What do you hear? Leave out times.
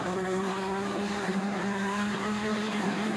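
A pack of four-cylinder dirt track race cars running hard together, their engine notes overlapping and rising and falling in pitch as they accelerate down the straights and lift for the turns.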